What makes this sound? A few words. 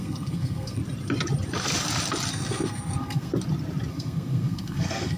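water splash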